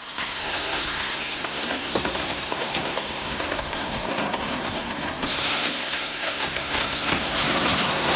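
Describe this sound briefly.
Water jet from a garden-hose spray nozzle hissing and spattering steadily against a car's metal hood.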